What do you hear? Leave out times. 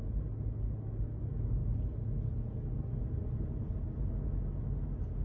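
A car driving along at a steady speed: a steady low rumble of road and engine noise.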